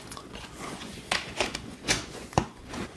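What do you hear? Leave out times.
A clear plastic Blu-ray keep case being closed and handled on a tabletop: about half a dozen sharp plastic clicks and taps, spread unevenly.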